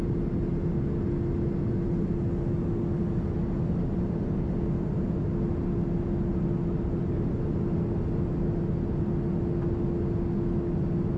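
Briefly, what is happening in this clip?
Steady cabin noise inside a Boeing 787-9 Dreamliner: a continuous rush of engine and airflow with a constant hum, unchanging in level.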